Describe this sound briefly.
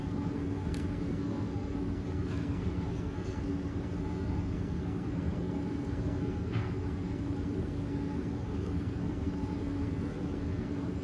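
Steady machine hum of kitchen equipment, such as ventilation or refrigeration, holding one even pitch throughout. A few faint, short clicks are heard over it.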